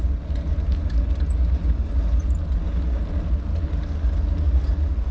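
Steady low rumble of wind buffeting a camera microphone moving along a road, fluttering constantly with a faint hiss above it.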